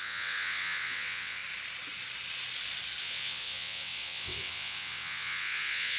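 Carbonated cola fizzing hard as it is poured into a glass and its foam head crackles, a steady hissing fizz that fades near the end. A soft knock comes about halfway through.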